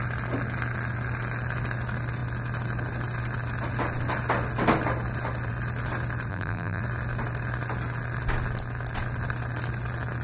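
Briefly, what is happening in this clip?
Beer-can camping stove burning through its ring of jets with a steady hiss over a low hum. Scattered faint clicks and crackles sound throughout.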